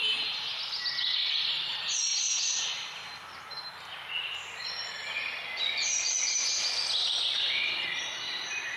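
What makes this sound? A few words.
songbird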